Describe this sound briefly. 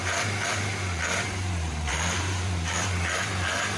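A 3.2-litre diesel engine in a bare FAW truck chassis running on its first start, revved up loud with its pitch rising and falling repeatedly.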